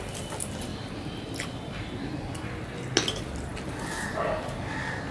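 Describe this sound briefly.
Eating by hand from a steel plate: fingers mixing and squishing rice with fish curry, and chewing with lip smacks, marked by scattered sharp clicks.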